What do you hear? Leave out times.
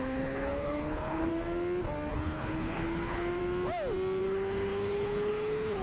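BMW S1000RR's inline-four engine running at steady cruising revs at highway speed, over rushing wind.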